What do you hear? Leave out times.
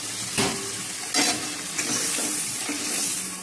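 Water poured into hot, oil-fried spice paste in a kadai, sizzling.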